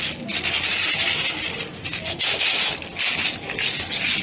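Sesame seeds shaken out into a steel bowl of murukku flour: a dry, uneven rattle with a few louder bursts.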